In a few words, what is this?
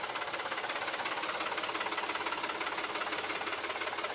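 tractor engine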